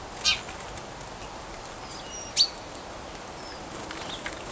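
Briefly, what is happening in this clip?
Small songbirds calling with many short, faint high chirps scattered throughout, over a steady background hiss. A few sharp taps stand out, three of them louder than everything else.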